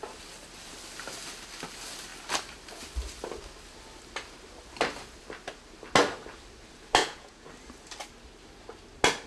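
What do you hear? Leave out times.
Bamboo being cut and handled with a machete: sharp cracks and knocks of the stalks, with the snapping and crunching of dry bamboo litter.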